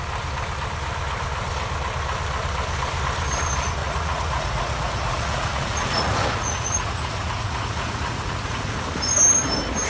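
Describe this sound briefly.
Magirus-Deutz 256 three-axle tipper truck's diesel engine running steadily under load as it climbs a muddy track.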